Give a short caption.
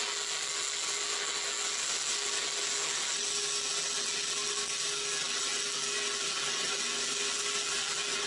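Electric arc welding on quarter-inch steel.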